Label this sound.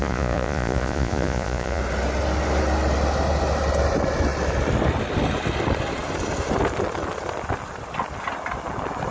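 excavator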